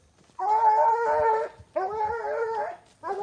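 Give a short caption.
Hog-hunting dog howling.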